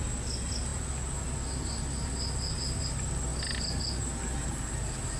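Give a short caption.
Crickets trilling steadily at a high pitch, with short high chirps in quick groups of two to four over a low steady hum.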